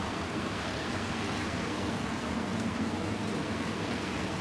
Soundscapes > Nature
AMB RAIN WIND BAD WEATHER kengwai cct
Bad weather recorded on my doorstep (21/01/21 at 22h55). Recorded by two LOM MicroUsi and a Sound Devices Mixpre6
SOUNDSCAPE, WEATHER, RAIN, AMBIENT, FIELD, WIND